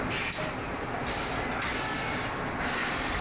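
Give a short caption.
Pneumatic bag-filling machine running.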